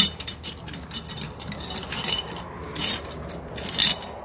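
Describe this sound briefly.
Keys on a keyring jangling and clinking against the metal lid of a Rhino Vending gumball machine as a key is worked in the lid lock: a steady run of short metallic clicks and jingles.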